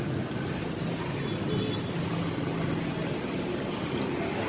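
Steady noise of road traffic going past, engines running low and even.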